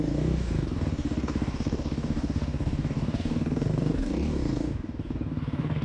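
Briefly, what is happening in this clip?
Dirt bike engine running hard under the rider, its revs rising and falling again and again as the throttle is worked.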